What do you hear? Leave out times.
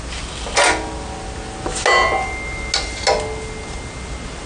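Tools and small hard objects being handled and set down: a string of knocks and clinks, a few of them ringing briefly like metal.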